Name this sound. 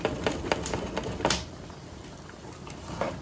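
bean masher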